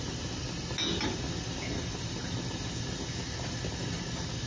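Beaten egg frying as a thin sheet in a non-stick pan over a gas flame: a faint steady sizzle. A single sharp knock comes about a second in, the spatula against the pan.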